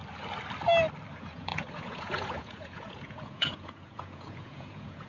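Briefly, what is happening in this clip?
Black swans and Eurasian coots crowding at the shore to be fed: water splashing and lapping.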